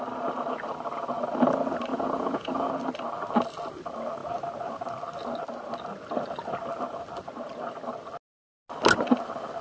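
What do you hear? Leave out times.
Muffled underwater noise picked up by a camera submerged among the rays, a dense, steady rumbling hiss scattered with small clicks and crackles.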